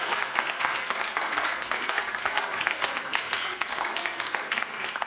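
Audience applauding, a dense patter of many hands clapping that eases slightly toward the end.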